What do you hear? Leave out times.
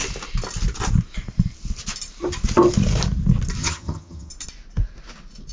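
Metal pots and utensils being handled: scattered clinks, scrapes and knocks, with three louder sharp clanks spread through.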